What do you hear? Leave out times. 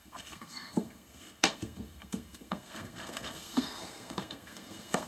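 Scattered light clicks and knocks of sink drain-pipe parts being handled and pushed together by hand, with soft rustling of clothing in between.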